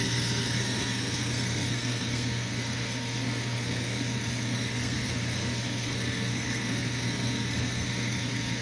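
Gas furnace draft inducer motor running with a steady hum.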